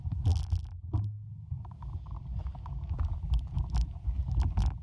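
Mountain bike rolling down a rough dirt trail: a steady low rumble of wind and movement on the microphone, broken by repeated sharp knocks and rattles as the bike goes over bumps.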